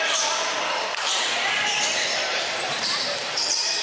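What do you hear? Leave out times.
A basketball bouncing on a hardwood gym court, with indistinct voices of players and onlookers in a large gym.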